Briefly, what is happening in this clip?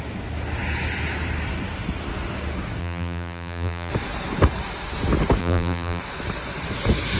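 Steady rumble of wind and road noise from a moving vehicle.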